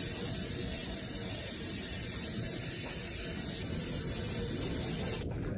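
Aerosol can of starting fluid sprayed into a flat tubeless lawn-tractor tire in one long steady hiss that cuts off suddenly near the end, loading the tire with fuel so it can be lit to pop the bead onto the rim.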